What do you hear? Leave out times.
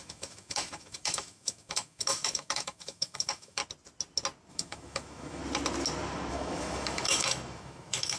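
Metal spark plug socket and extension clicking and rattling irregularly as they are turned by hand, hand-tightening spark plugs into the cylinder head, with a few spells of soft scraping.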